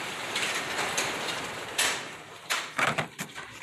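Hand handling of carded toy-car packages, cardboard backing with plastic blisters, rustling as they are moved and set down on a table, with a sharp click about two seconds in and a few more clicks around three seconds.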